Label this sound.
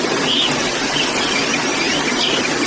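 stream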